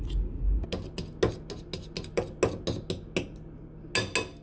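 Metal fork mashing banana in a ceramic bowl, its tines clicking against the bowl about four times a second, with a short pause near the end. A low rumble runs under the first second.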